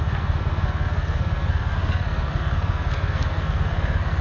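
An engine or motor running steadily: a low, fast-pulsing drone that does not change, with a few faint clicks about three seconds in.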